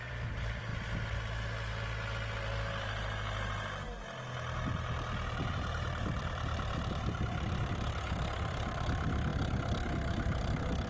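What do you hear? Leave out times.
Mahindra 575 DI tractor's four-cylinder diesel engine running steadily under load while it drags a wooden plank leveller (patela) over tilled soil.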